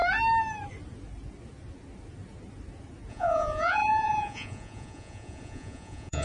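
A domestic cat meowing twice, each meow about a second long with a bend in its pitch, odd enough to seem unlike a real meow.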